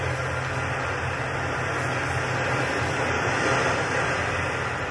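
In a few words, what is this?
soundscape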